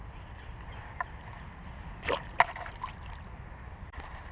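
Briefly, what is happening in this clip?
A small largemouth bass released back into the pond.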